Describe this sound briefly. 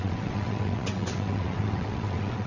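Automated spray-coating rig, an FSCC06 micro spray gun on a gun mover, running.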